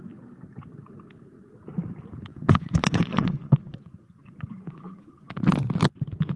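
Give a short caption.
Muffled water gurgling and sloshing around an underwater camera.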